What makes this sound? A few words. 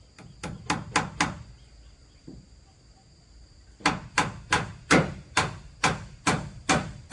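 hammer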